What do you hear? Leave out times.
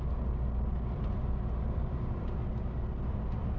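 MAN TGX 440 truck's straight-six diesel engine and tyres heard from inside the cab while cruising on an open road: a steady low rumble with no change in pace.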